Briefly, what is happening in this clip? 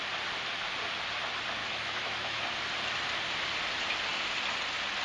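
A soaking rain falling steadily on a tin roof, heard from under the roof as an even hiss of many drops.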